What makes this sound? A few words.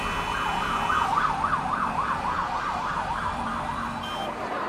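siren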